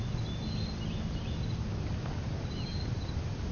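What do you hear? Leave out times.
Countryside ambience: small birds chirping on and off, in short high calls, over a steady low rumble.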